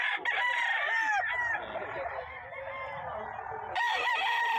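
Gamefowl roosters crowing twice: a crow of about a second and a half just after the start, and another about four seconds in.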